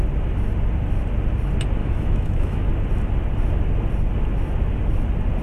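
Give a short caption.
Lorry cruising at motorway speed, heard from inside the cab: a steady low rumble of engine and road noise that does not change.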